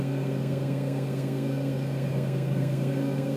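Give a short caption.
John Deere X500 garden tractor's engine running steadily at a constant speed, with an even hum that never rises or falls.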